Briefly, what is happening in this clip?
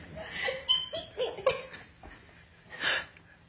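A person laughing.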